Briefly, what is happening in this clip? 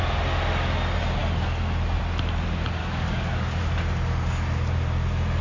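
Truck diesel engine idling steadily.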